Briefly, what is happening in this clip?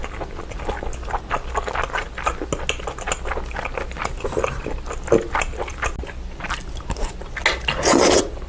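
Close-miked eating of creamy noodle tteokbokki: wet chewing and mouth clicks throughout.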